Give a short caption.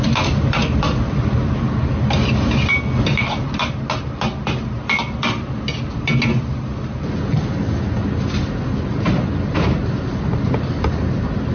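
Diced eggplant cooking in a carbon-steel wok over a gas burner, with a steady rushing noise under it and a metal ladle clattering and scraping against the wok.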